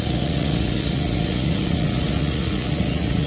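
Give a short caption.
A small engine running steadily.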